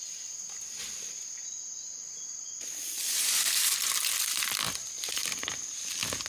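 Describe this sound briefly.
Insects chirring in a steady high tone.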